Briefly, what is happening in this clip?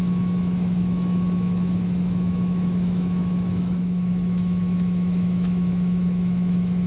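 Cabin noise in a Boeing 717 in descent: the steady drone of its tail-mounted Rolls-Royce BR715 turbofans with a strong, even low hum.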